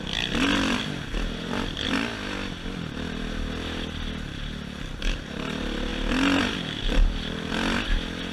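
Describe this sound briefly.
Dirt bike engine running hard along a trail, revving up and easing off again and again as the rider works the throttle.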